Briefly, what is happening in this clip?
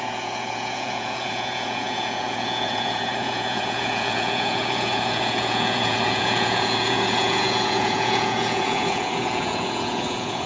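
Belarus MTZ-3022 tractor's diesel engine running steadily under load as it pulls an AKSh-7.2 combined tiller through the soil. It grows gradually louder as the tractor approaches.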